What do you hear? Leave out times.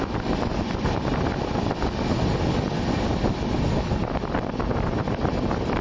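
Passenger train running at speed, heard from an open coach door: a steady rumble of wheels on rail with wind rush.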